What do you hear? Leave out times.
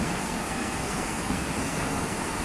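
Sea surf breaking on the shore, a steady rushing wash, with wind buffeting the microphone.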